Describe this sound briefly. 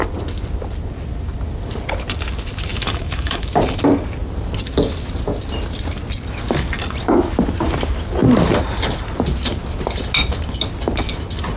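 Small objects being handled by hand: scattered light clinks, knocks and rustles.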